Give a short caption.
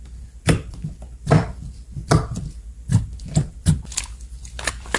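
Slime being squished, poked and stretched by hand.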